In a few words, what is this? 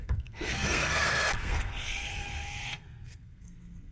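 power drill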